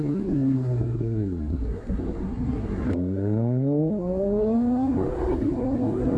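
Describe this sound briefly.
Kawasaki Ninja ZX-6R's inline-four engine on a ride: revving up with quick upshifts.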